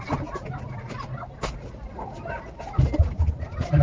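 Birds calling in the background, with scattered sharp clicks and a few low thumps about three seconds in.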